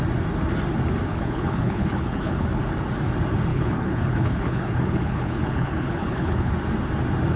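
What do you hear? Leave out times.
Toronto Rocket subway train running steadily, heard from inside the car: an even rumble of wheels on rail and traction motors with no break or sudden event.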